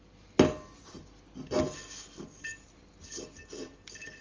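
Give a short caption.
Hand scraping and rubbing dough and dry crumbs around a stainless steel mixing bowl.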